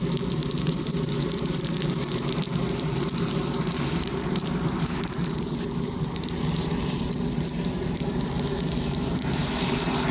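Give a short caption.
Steady engine drone with the crackle of burning dry grass.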